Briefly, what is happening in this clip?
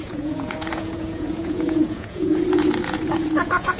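Flock of domestic pigeons cooing over and over in low, repeated notes.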